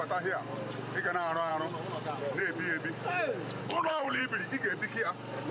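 Men's voices speaking and exclaiming, partly overlapping, over a steady low hum.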